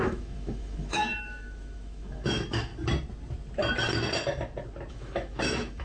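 Dishes and cutlery clinking and knocking as they are handled, in a series of separate strokes; one clink about a second in rings briefly.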